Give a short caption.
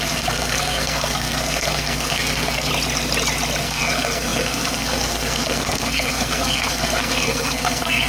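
Small garden fountain trickling: water pours from a pump-shaped spout and splashes down through a barrel basin.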